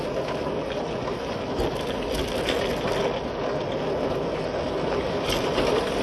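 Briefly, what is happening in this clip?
Motorcycle on the move: the engine running under a steady rush of wind and tyre noise, with small scattered clicks and rattles.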